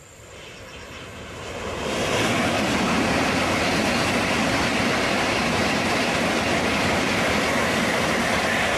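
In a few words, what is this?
bullet train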